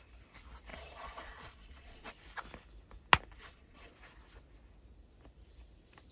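Leather knife sheath being handled: soft rubbing of the leather, a few small clicks, then one sharp click a little over three seconds in as the retaining strap's press stud snaps.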